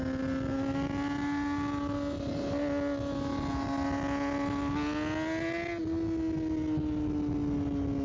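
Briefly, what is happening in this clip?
2013 Kawasaki Ninja ZX-6R 636's inline-four engine running through an M4 aftermarket exhaust while riding. Its note climbs in pitch and eases off again several times as the throttle opens and closes.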